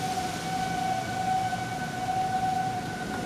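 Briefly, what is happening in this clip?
Outdoor tornado warning sirens sounding a tornado warning: a steady wail held at one pitch that swells and fades slightly, with a low rumble of noise beneath it.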